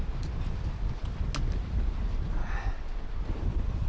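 Strong wind buffeting the microphone, a continuous low rumble, with one sharp click about one and a half seconds in.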